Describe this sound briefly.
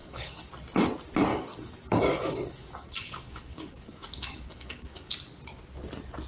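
Close-up eating sounds: chewing and mouth noises, with irregular clicks and scrapes of a metal spoon and fork against the plate.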